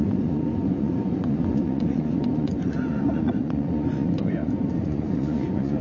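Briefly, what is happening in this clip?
Airbus A321neo jet engines at takeoff thrust heard inside the cabin: a loud, steady low rumble with a thin steady whine above it, through the takeoff roll and climb-out.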